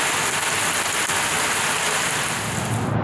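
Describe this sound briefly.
Steady rain falling on wet pavement and parked cars, an even hiss with scattered drop ticks.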